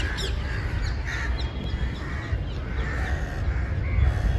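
Birds calling: a run of harsh, rough calls, with a few quick high chirps near the start, over a steady low rumble.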